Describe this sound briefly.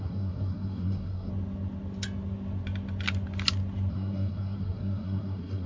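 Steady low mechanical hum, with a scattering of small sharp plastic clicks as a Logitech wireless mouse and its AA battery are handled, the battery taken out and refitted.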